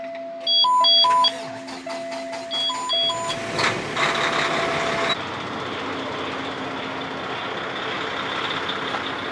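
Peterbilt semi truck cab: a dashboard warning buzzer sounds on key-on, joined by two pairs of higher chimes. About three and a half seconds in, the diesel engine cranks and starts, then settles into a steady idle.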